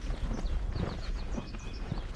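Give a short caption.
Songbirds chirping over footsteps on a grassy trail and a low rumble of wind on the microphone.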